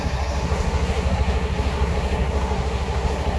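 Hino Dutro truck's diesel engine idling steadily, with an even, rapid pulse.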